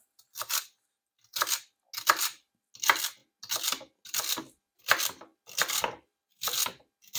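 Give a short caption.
Chef's knife chopping celery on a cutting board.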